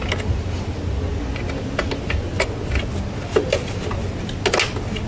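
A handful of faint, scattered clicks and taps as the throttle body's bolts are hand-tightened lightly back into place on the engine.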